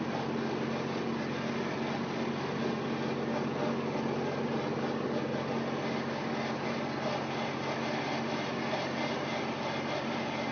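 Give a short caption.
Tractor engine running steadily while it drives a powder sulfur duster through the vine rows, a constant even hum throughout.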